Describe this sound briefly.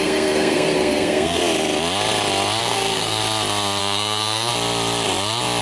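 Two-stroke chainsaw cutting firewood logs. It runs at high, steady revs.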